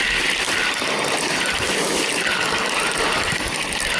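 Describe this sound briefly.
Fishing reel being wound to bring in a hooked fish.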